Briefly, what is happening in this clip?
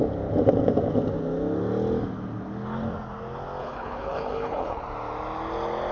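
Stock Audi RS7's twin-turbo 4.0-litre V8 exhaust revving under acceleration.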